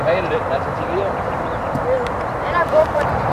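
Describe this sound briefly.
Golf club striking a ball off the tee.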